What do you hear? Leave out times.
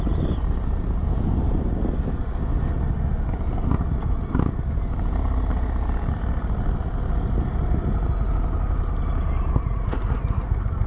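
Indian Chief Springfield Dark Horse's 111-cubic-inch V-twin running under way, heard from the rider's seat with wind buffeting the microphone.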